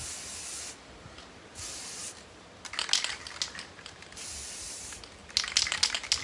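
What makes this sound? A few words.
spray can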